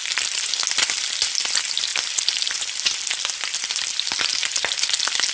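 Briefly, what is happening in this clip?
Food frying on a flat-top griddle.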